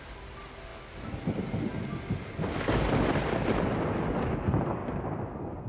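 Thunderstorm: rain with a long roll of thunder that builds about a second in, is loudest near the middle, and rumbles on as it fades.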